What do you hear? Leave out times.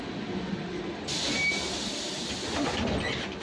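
Trolza-5275.07 Optima trolleybus drawing to a stop, its electric drive hum fading away.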